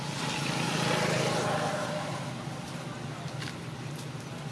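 A vehicle passing: a swell of noise that rises and fades over about two seconds, above a steady low hum.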